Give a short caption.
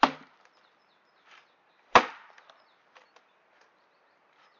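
Wood being chopped by hand.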